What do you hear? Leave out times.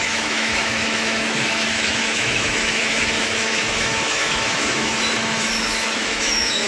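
Vertical hydraulic baler's electric motor and hydraulic pump running: a steady whirring drone with a constant hum under it.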